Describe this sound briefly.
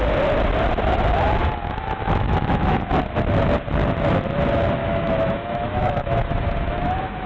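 Micro FPV quadcopter's brushless motors whining under a loud rushing hiss, the pitch wandering up and down with throttle.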